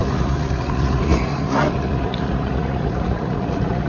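Small boat's outboard motor running steadily at trolling speed, a constant low hum with wind and water noise over it.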